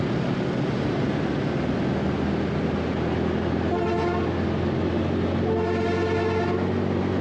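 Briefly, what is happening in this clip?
Motorbike engine and city traffic noise while riding.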